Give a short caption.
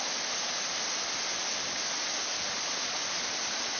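Mountain stream cascading over granite boulders: a steady, loud rushing of water.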